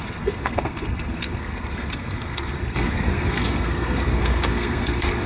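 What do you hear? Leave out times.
Scattered light clicks and clinks as new Delphi ignition coil packs are handled, plugged into their connectors and pushed down onto the spark plugs.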